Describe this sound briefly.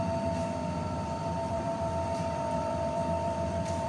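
Steady supermarket refrigeration hum: a constant low drone with two held whining tones from open refrigerated display cases, and a few faint clicks.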